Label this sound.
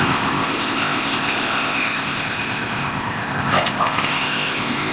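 tractor engine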